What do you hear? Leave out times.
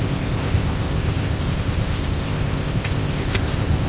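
Insects calling steadily in two high, thin tones, the lower one pulsing on and off in an even rhythm, over a low, even outdoor background rumble.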